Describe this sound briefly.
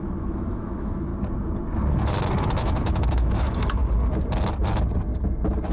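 Car engine and road noise heard from inside a vehicle.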